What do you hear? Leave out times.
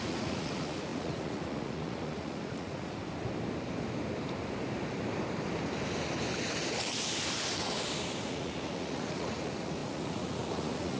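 Atlantic surf breaking offshore and washing over shallow water at the shoreline, a steady rushing wash.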